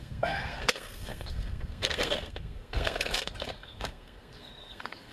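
Stacked plastic RV leveling blocks and a steel bottle jack being handled on asphalt: a few scrapes and knocks, with one sharp click about a second in, as the blocks are set under the jack.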